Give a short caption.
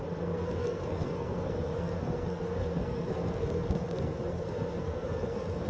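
Steady rush of wind and road noise picked up by a bike-mounted action camera on a road bike riding at about 30–35 km/h.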